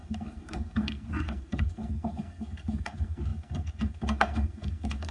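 Small irregular plastic clicks and rattles from hands working an action camera's GoPro-style mount and its thumbscrew on a plastic Syma X8C quadcopter body, the loudest clicks at the very start.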